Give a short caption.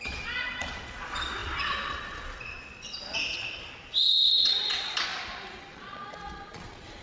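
Sound of a handball game in a sports hall: the ball bouncing on the hall floor, with players' voices calling out in the echoing hall.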